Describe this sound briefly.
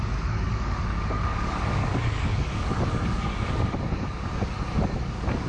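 Heavy diesel trucks driving along a highway close by, with engine and tyre noise and wind buffeting the microphone.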